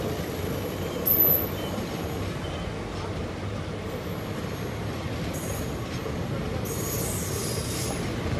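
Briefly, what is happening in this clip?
Passenger coaches of an Indian Railways train rolling steadily past close by: a continuous rumble and clatter of wheels on rail.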